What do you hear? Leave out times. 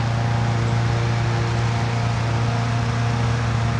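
A steady mechanical drone from a running machine: a low hum with several held tones over a broad rushing haze.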